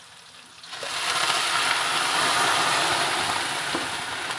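Pre-boiled goat meat and its broth going into hot oil with sautéed garlic, onion and chili, setting off a loud sizzle about a second in that slowly eases.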